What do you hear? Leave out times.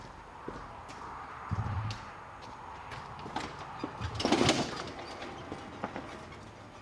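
Scattered clicks, knocks and footsteps on a concrete shop floor, with three short squeaks standing out.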